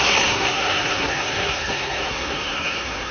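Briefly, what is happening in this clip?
Electric motors and geared drivetrains of radio-controlled scale rock crawlers whirring as they climb over rock.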